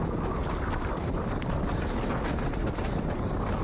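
Wind rushing over the microphone of a camera on a mountain bike descending a dirt trail at speed, with steady tyre noise on the dirt and frequent sharp clicks and rattles from the bike.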